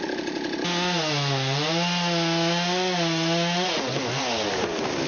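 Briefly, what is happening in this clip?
Two-stroke chainsaw cutting limbs of a dead white pine, its engine pitch rising and falling over and over as it revs into and eases off the cuts.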